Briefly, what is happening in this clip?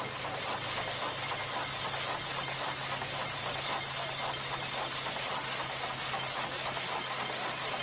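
Steam traction engine driving a belt-driven band sawmill, the machinery running steadily with a constant low hum and a continuous hiss.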